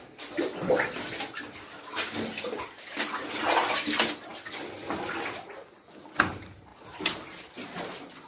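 People wading through water in a flooded mine tunnel: irregular sloshing and splashing steps, with a few sharp clicks in the last few seconds.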